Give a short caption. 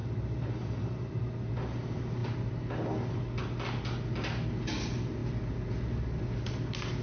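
Irregular knocks and clicks of a kitchen knife cutting a leek on a plastic cutting board, over a steady low hum.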